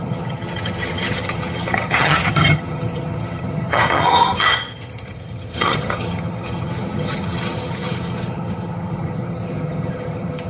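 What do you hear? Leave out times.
Plate and knife clattering on a kitchen countertop.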